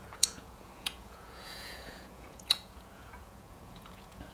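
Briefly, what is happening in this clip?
People chewing and biting close to a clip-on microphone, eating fufu and ogbono soup by hand and biting into a large piece of meat, with many scattered sharp lip smacks and mouth clicks.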